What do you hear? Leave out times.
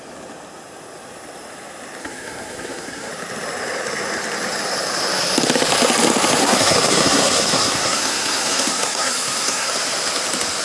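Gauge 1 live-steam model train running past: wheels rolling over the track.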